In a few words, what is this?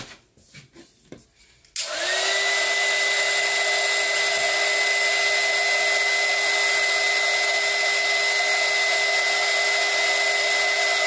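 heat gun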